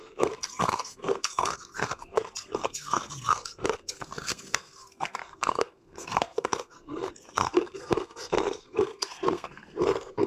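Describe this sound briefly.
Close-miked biting and chewing of carbonated (aerated white) ice.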